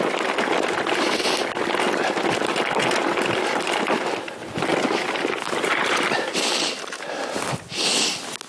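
Mountain bike rolling down a rocky dirt singletrack: tyres crunching over gravel and loose stones, with a run of rattling knocks from the bike. It is heard through a phone tucked inside a cycling jersey, and it eases off near the end.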